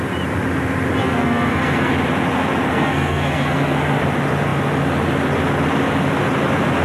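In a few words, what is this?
crane engine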